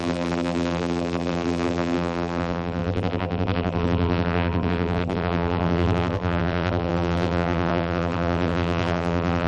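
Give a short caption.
Lockheed C-130 Hercules four-engine turboprop flying past.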